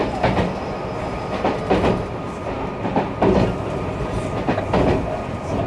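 Meitetsu 2300 series electric train running at speed, heard from inside the car: a steady rumble with sharp wheel clacks over rail joints every second and a half or so.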